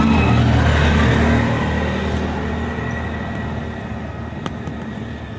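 A motor vehicle passing on the street, loudest about half a second in and slowly fading. About four and a half seconds in there is a single sharp knock: a hard-shelled wood apple dropped onto the concrete pavement to test its ripeness.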